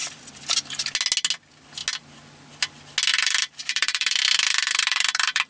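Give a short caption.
Small mosaic tiles clicking and clinking against one another as tile sheets and loose pieces are handled and pressed into thinset.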